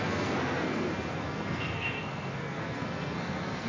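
Steady roadside traffic of motorcycles and jeepneys: engines running and passing with a continuous low rumble and road noise. A brief high-pitched beep sounds about two seconds in.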